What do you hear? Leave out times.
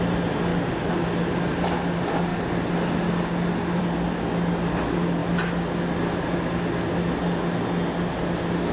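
SEPTA trolleys at a tunnel portal: a trolley's steady hum as it pulls away into the tunnel, fading.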